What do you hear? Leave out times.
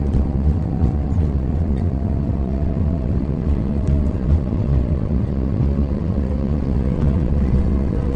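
Airliner cabin noise during the landing roll: a loud, steady rumble of the wheels on the runway and the engines, with an engine whine falling slowly in pitch as the engines spool down and the aircraft slows.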